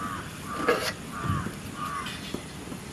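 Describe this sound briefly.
Crows cawing.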